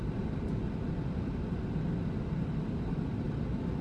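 Steady low rumble of Airbus A380 cabin noise heard at a window seat over the wing, with no change in level.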